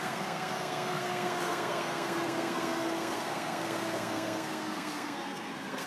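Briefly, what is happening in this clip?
Mazda B2500 pickup's engine running at low revs as the truck crawls past on a dirt trail.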